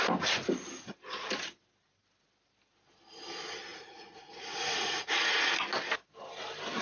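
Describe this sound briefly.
Plywood being marked and handled: pencil scratching, and boards rubbing and scraping as they are fitted together.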